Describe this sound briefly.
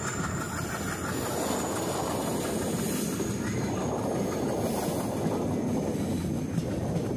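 Kollam–Chennai Egmore Express running, heard from on board: a steady rumble of the coaches with wheels clattering over the rail joints.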